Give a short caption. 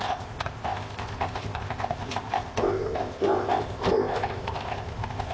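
Hooves of a carriage horse clip-clopping steadily on the paved street.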